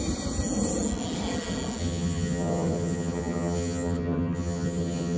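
Ultralight spinning reel's drag clicking rapidly and steadily as a big hooked grass carp runs and pulls line off the spool.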